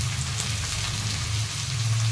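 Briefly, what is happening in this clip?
Chopped onion, garlic and carrot sizzling in hot oil in a metal kadhai.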